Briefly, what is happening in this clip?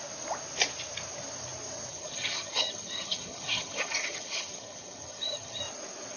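Steady high-pitched chorus of insects at dusk, one unbroken shrill tone.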